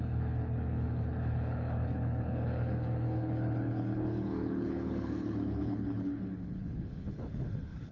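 Two racing jet sprint boats running flat out, a loud engine drone with several pitched lines. The pitch climbs as they close in, then the sound breaks up and fades after they pass beneath, about six and a half seconds in.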